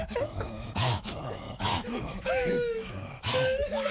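A man imitating a vicious dog straining on a choke chain: rasping, gagging barks and snarls, with a long held whining cry about two and a half seconds in and another near the end.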